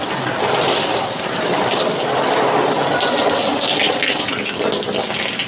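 Water from a hose spray head falling onto a soaked, soapy rug: a steady hiss of spray on the pile, breaking up into separate splashes and drips in the last couple of seconds.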